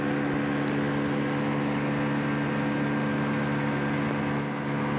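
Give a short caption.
Motorboat under way: its engine runs steadily at cruising speed over the rush of water along the hull and wake, with a couple of brief dips in level.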